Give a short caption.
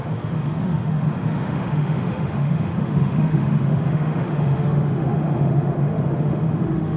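Twin F404 jet engines of a Swiss F/A-18 Hornet running at low power while it taxis: a steady jet rumble with a faint whine, slowly growing louder.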